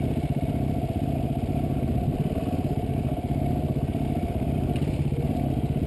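Dual-sport motorcycle engine running steadily with a rapid, even pulse, heard from on the bike itself as it rides slowly along a dirt road.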